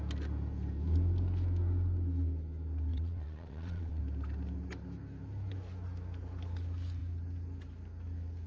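A steady low mechanical rumble with a hum of several tones, like a running engine, with a few light plastic clicks scattered through it as wiring connectors are pressed onto a fuse box.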